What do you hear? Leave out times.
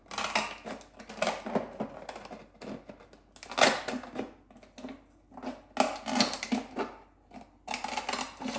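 Kitchen scissors cutting through a thin plastic PET water bottle, the plastic crackling and crinkling in a long run of short, irregular snips.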